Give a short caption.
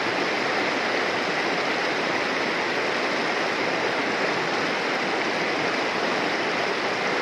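A shallow, rocky river running steadily over stones and boulders: a constant rush of flowing water.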